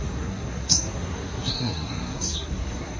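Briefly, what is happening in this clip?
Olive-backed sunbird giving short, high chirps.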